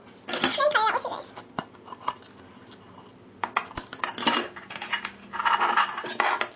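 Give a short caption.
Serrated knife sawing and scraping through the cardboard wall of a Pringles can in several short bursts of strokes.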